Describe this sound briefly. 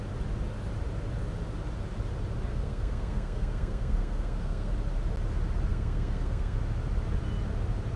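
Steady low drone of a river tour boat's engine underway, with a hiss of rushing water around the hull.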